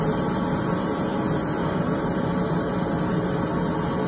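Experimental plasma globes running: a steady high-pitched whine over a faint hiss.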